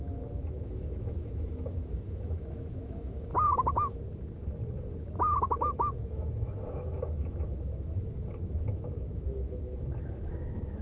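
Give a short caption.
Zebra dove (perkutut) cooing: several phrases of quick, short, curved notes.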